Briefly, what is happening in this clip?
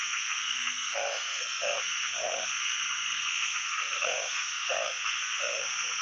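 Narrow-mouthed frogs (Thai 'ung') calling in a pond.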